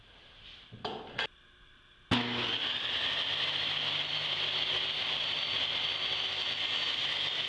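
A few light knocks of a board being handled, then a table saw is switched on about two seconds in and runs steadily with a high whine, spinning freely with no wood in the blade yet.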